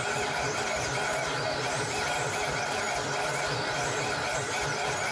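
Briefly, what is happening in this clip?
Ford 460 big-block V8 in a single-engine modified tractor running steadily after being brought back to life from two years of sitting. A high wavering tone rides over the engine note.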